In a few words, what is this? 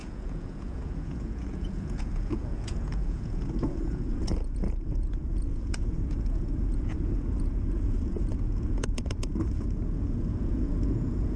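wind noise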